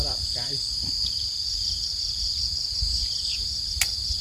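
Steady, high-pitched chorus of insects over a low rumble, with a brief voice-like call at the very start and a single click about four seconds in.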